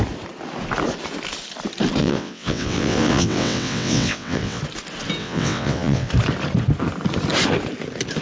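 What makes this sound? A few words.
inflatable boat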